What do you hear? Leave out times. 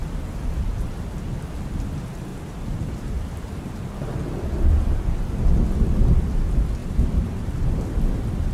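Thunderstorm.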